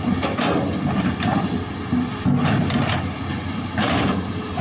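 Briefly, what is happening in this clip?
Hitachi hydraulic excavator's diesel engine running steadily.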